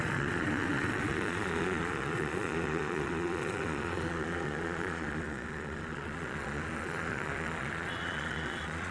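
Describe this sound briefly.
Heavy trucks and other traffic driving past on a highway.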